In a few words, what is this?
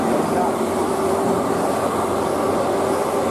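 truck engine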